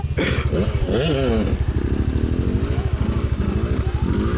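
Suzuki RM85 two-stroke dirt bike engine revving up and down as it rides in circles, over the steady low beat of another dirt bike idling close by.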